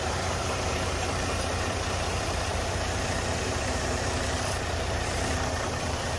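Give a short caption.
Detroit DD15 inline-six diesel idling steadily. The engine has a cracked cylinder liner that leaks coolant into the oil and pushes blow-by out of the oil filler.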